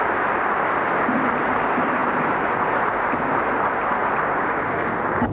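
An audience applauding steadily, a dense even clapping that sounds dull and muffled.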